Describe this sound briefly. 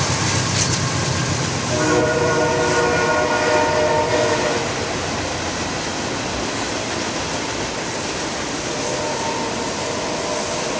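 CSX freight train led by GE C40-8W, EMD SD50-2 and GE C40-8 diesel locomotives passing. The engines rumble louder as they approach.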